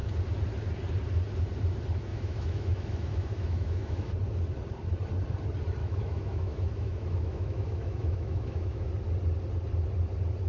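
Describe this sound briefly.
Steady low drone of a loaded diesel truck under way, engine and road noise heard from inside the cab, with no change in pace.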